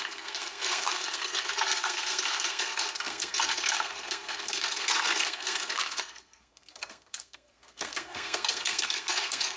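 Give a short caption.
Brass 9mm cartridge cases clattering and jingling against each other, a dense metallic rattle in two spells.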